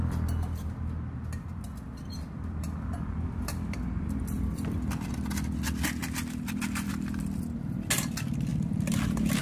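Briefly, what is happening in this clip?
A metal ladle clinking and scraping against a stainless steel bowl as a spicy cockle salad is tossed.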